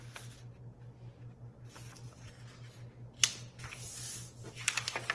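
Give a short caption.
A sheet of paper being folded by hand on a tabletop: irregular rustling and sliding of the paper, with sharp crackles as folds are pressed into creases.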